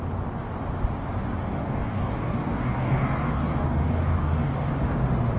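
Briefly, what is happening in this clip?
Road traffic passing, a steady rush of tyres and engines.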